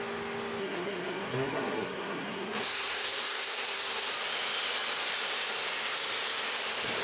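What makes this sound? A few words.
plasma cutter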